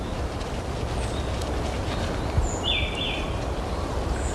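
Forest ambience: a steady hiss and low rumble with a few short, high bird chirps, and one harsh, buzzy call lasting under a second about three seconds in.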